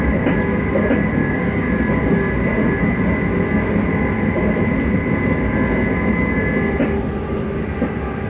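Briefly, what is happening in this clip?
Cabin noise of a ScotRail Class 334 electric multiple unit under way: a steady rumble of wheels on rail with scattered clicks. There is also a steady whine of several pitched tones from the traction motors.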